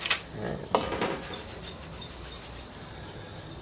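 Breading mix and fish being worked around a stainless steel mixing bowl: a few sharp clicks in the first second, then a soft, steady rubbing of the dry flour coating against the steel.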